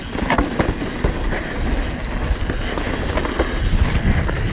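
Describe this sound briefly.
Downhill mountain bike ridden fast down a dry dirt trail: steady tyre and wind rumble with frequent sharp clicks and rattles from the bike over bumps.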